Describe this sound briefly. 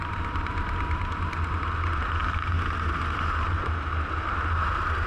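Steady wind rushing and buffeting against a GoPro's microphone during descent under an open ram-air parachute canopy.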